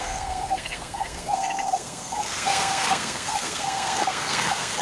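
Dove cooing: a steady repeated series of short, low coos, alternating longer and shorter notes, with faint high chirps of other birds behind.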